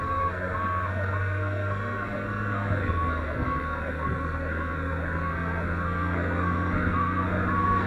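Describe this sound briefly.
Fire engine sirens heard from inside the crew cab while the truck drives on a call.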